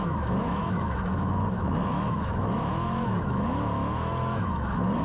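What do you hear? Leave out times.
Whipple-supercharged rock bouncer engine revving hard and easing off again and again as the buggy climbs the course, heard from the cockpit, with a steady high whine running under it.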